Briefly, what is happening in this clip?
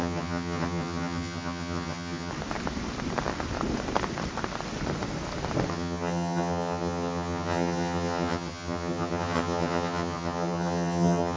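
Thunderstorm: steady rain falling, with thunder rumbling and rolling in long swells.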